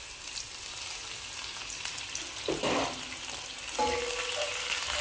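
Sliced onions sizzling in oil and water in a frying pan, a steady fine crackle. A single sharp knock comes about halfway through, and a wooden spatula stirs the onions near the end, when a faint steady hum also comes in.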